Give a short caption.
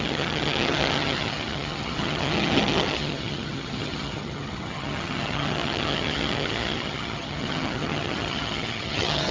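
Small surf breaking and washing up a sandy beach in slow repeated swells of hiss.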